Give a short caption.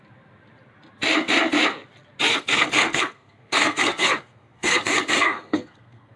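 Metal being filed on a motorcycle camshaft as it is reshaped.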